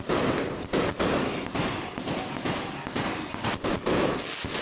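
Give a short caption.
Fireworks going off in rapid succession.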